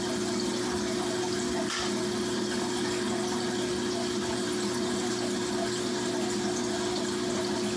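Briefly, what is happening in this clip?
Aquarium filter running: a steady trickle and splash of water over a low steady pump hum.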